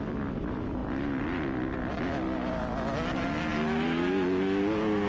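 Motocross bike engine heard from the rider's own onboard camera, its revs rising and falling as it is ridden round the track, over a heavy low wind rumble on the microphone. The revs climb about three and a half seconds in and drop again near the end.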